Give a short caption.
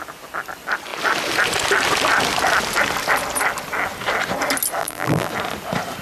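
Birds calling and chirping.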